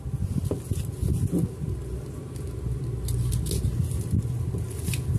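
Scissors cutting through origami paper in scattered short snips, with paper rustling as it is handled.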